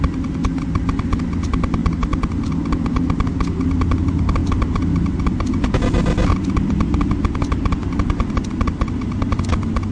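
Vehicle engines running with a dense, rapid, even beat under a steady low rumble, and a brief louder rush of a vehicle passing about halfway through.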